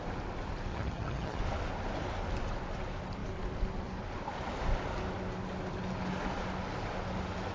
Wave and tidal, On the coast
Zoom H6 + Rode NT4